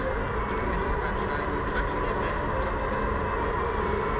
Ormeau Park
Laying down by the tree
United Kingdom, European Union